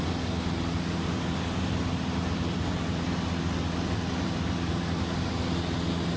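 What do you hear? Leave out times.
Cabin noise of a small single-engine propeller plane in flight: the piston engine and propeller make a steady, loud drone.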